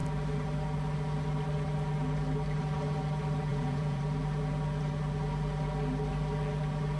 Vilnius, Lithuania, pipe by the river
small microphones in the pipe by the river. additional channel: electromagnetic antenna Priezor